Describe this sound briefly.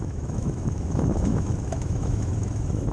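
Motorcycle engine running while riding a rough dirt trail, mixed with wind buffeting a helmet-mounted microphone.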